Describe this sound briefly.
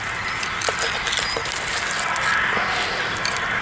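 Knife slicing through a thick grilled sirloin steak on a wooden chopping board, with scattered light clicks and taps of the blade and fork.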